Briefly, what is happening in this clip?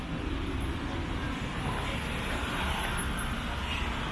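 Road traffic at night: a steady low rumble of car and bus engines and tyres passing on the road beside the pavement.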